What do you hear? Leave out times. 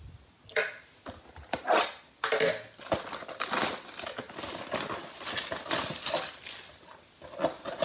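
A trading-card mega box being opened.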